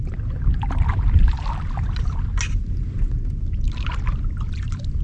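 A boat paddle dipping and pulling through water, splashing and dripping over several strokes as a small boat is turned. A steady low rumble sits underneath.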